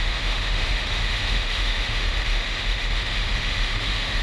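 Steady wind rush and road noise of a motorcycle cruising at motorway speed, with the low drone of its BMW R1200 GS boxer-twin engine underneath, picked up by a GoPro on the bike.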